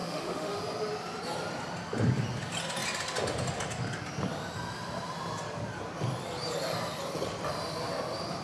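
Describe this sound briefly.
Several 2WD electric RC racing cars running laps, their motors whining and rising and falling in pitch as they accelerate and brake, with voices in a hall behind them.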